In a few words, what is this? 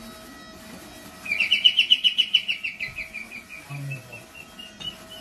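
bird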